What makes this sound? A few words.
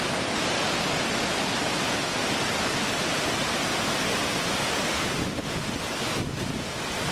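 waterfall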